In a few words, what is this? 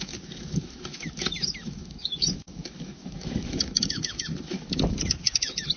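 songbirds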